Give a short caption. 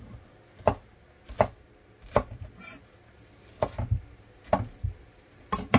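Chef's knife chopping green onions on an end-grain wooden cutting board.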